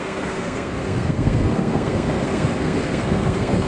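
Two diesel locomotives in tandem hauling a track-laying train past, their engines running under a steady rumble of wheels on rail. The sound grows louder about a second in as the locomotives near, with wind on the microphone.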